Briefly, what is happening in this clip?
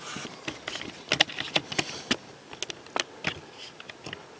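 Close handling noise: an irregular run of sharp clicks, knocks and rustles as the camera is moved and handled.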